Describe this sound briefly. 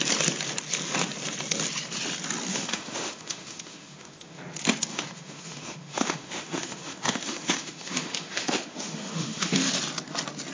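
Flexible aluminium-foil ventilation duct and adhesive tape crinkling and crackling as hands wrap tape around the duct's joint on a spigot. There are irregular rustles and many small sharp clicks.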